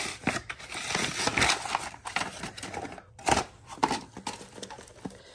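Cardboard packaging being pulled and torn off a steel trailer hitch: an irregular run of crinkling, crackling and ripping noises.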